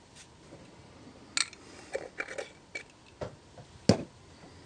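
Handling noise on a workbench: a series of separate clicks and knocks as small objects are picked up and set down, the loudest about four seconds in.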